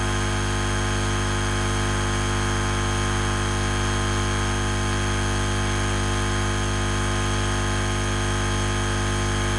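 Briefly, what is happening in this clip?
Steady electrical hum and hiss: several constant tones over an even noise floor, with nothing else happening.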